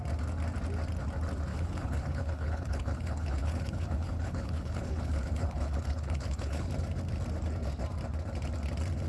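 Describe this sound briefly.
Drag-race car engines idling at the starting line with a steady low hum.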